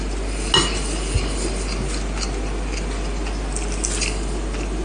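A metal fork clinks sharply once against the bowl about half a second in, with a fainter tap soon after, over quiet chewing and a steady low background hum.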